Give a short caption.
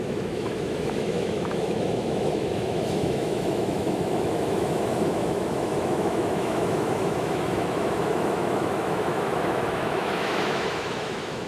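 Ocean waves breaking and washing up a sandy beach: a continuous rushing surf that swells and eases.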